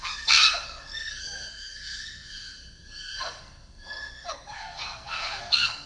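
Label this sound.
chimpanzee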